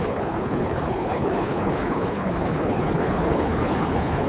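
Steady rushing outdoor ambience: wind buffeting the microphone beside open water, with no distinct events.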